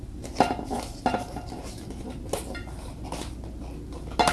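Handling noise from a cardboard sandwich box and its paper wrapper: a few soft, scattered taps and rustles spread over several seconds as the box is handled.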